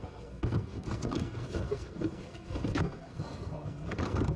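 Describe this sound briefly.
Cardboard product boxes being handled and shuffled close to the microphone, making irregular knocks, scuffs and thumps, with indistinct voices in the background.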